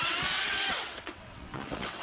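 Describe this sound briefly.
Tigercat tracked harvester at work, its diesel engine and hydraulics running under load, with three loud bursts of rising whine from the harvester head and sharp cracks of branches and timber being handled.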